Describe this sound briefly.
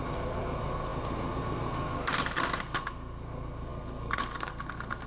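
Wood and branches of an ailanthus (tree of heaven) cracking and snapping as a cut section gives way, pushed over by hand, and crashes through the twigs onto the fence.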